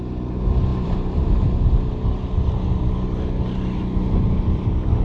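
Outboard motor of a small fishing boat running steadily as the boat heads back in, a constant hum, with wind buffeting the microphone.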